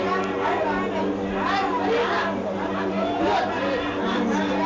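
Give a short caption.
Several people talking at once, their voices overlapping, over a steady low hum.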